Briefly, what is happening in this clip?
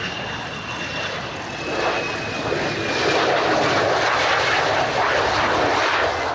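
F-4EJ Kai Phantom II's twin J79 turbojets running on landing approach. A steady high whine slowly falls in pitch.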